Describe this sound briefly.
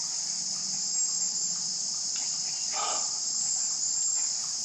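Steady, high-pitched insect chorus in the woods, faint overall, with a few soft rustles of clothing and gear.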